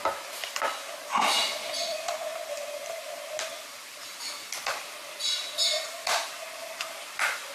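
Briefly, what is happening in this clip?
Hands working a laptop screen panel and its display cable connector: scattered small sharp clicks and taps with soft rustling in between.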